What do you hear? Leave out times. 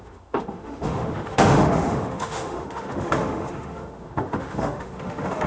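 Aluminium-framed glass window assembly being handled and set or thrown down among scrap.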